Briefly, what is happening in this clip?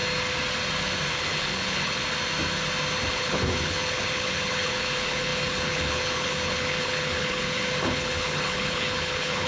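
Shop vac running steadily with a high whine and rushing air, drawing air down through a coffee-cooling tray.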